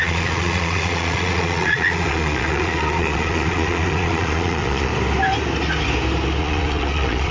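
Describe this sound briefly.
Shantui SD16 crawler bulldozer's diesel engine running steadily under load while it pushes dirt and gravel, with short high squeaks and clanks from its steel tracks throughout.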